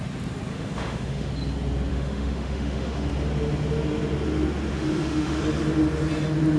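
An engine running steadily, a low hum with a pitched drone that strengthens about two and a half seconds in and edges up in pitch near the end.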